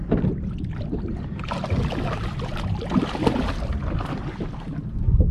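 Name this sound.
fish splashing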